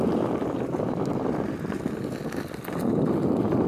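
Wind rushing over the microphone while the bicycle is ridden along, a rising and falling noise that swells louder about three seconds in.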